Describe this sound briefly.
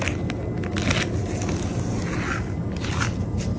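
Masking tape and plastic masking film being peeled and pulled off a freshly painted car, giving repeated crackling and tearing with short sharp snaps throughout.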